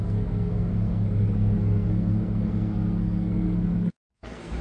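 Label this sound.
machine hum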